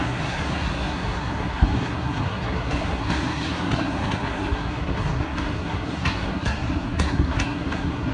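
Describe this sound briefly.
Freight cars of a work train rolling past, steel wheels on rail with a held squeal for most of the time.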